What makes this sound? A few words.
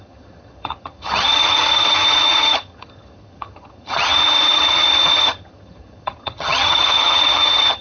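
cordless drill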